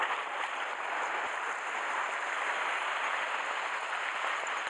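Sea water surging and splashing against the rocks at the water's edge: a steady rush of surf.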